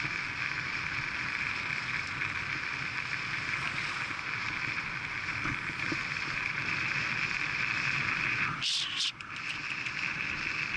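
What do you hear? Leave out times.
Steady wind rush and tyre-on-tarmac noise on a bike-mounted action camera, riding at about 24 mph.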